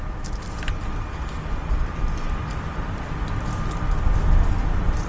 water is dripping from its source, the machine that used to be working, noisy, now is disfunctonal, silent. machines farther away are still in motion..
Binaural recording (dpa4060 into fostex FR2-LE).
Binckhorst Mapping Project.